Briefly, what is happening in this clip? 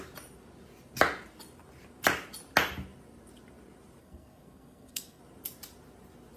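Chef's knife cutting through raw pumpkin pieces and knocking on the cutting board, a string of irregular sharp knocks.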